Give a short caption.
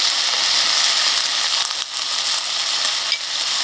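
Food sizzling as it fries in a pan.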